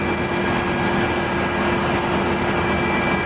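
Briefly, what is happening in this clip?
Aircraft engine running steadily in flight, heard from inside the cabin: a constant drone with several fixed steady tones over a wide rushing noise.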